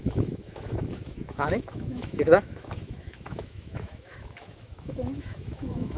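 Footsteps on stone steps, a run of hard taps as two people walk the stairway.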